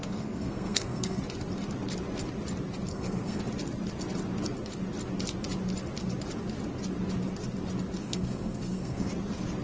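Light, irregular metallic clicking and ticking as the key lock's large locking nut is tightened against the back of the mounting bracket, with one sharper click about half a second in, over a steady low hum.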